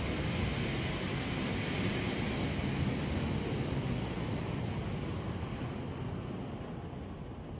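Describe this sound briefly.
Jet aircraft engine running loud.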